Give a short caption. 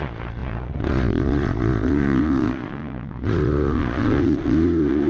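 Honda CRF450RX single-cylinder four-stroke motocross engine working hard through a lap, its pitch climbing and falling with the throttle.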